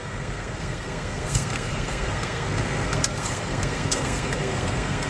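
Car driving slowly, heard from inside the cabin: steady engine and tyre-on-road rumble, with a few faint light clicks.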